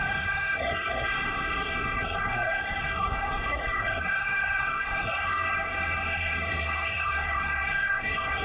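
Ambulance two-tone siren, switching back and forth between a high and a low note, with a low rumble underneath.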